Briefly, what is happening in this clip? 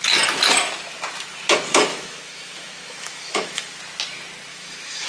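Metal clanks and clinks as an engine and automatic gearbox hanging from an engine crane are worked free of the car's engine bay: a run of short knocks with a metallic ring.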